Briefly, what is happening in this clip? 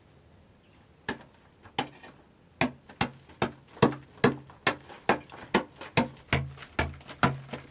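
Metal blade of a long-handled digging tool chopping into packed earth.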